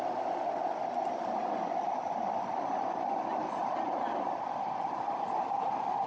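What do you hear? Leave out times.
Singapore MRT train running, heard from inside the passenger car.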